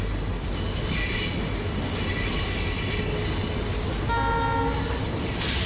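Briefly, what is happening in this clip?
Passenger train running along the track.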